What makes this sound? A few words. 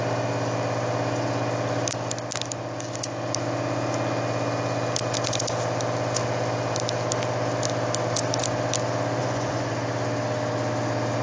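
engine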